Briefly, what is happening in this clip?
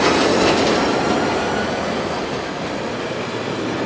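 A train passing on the line.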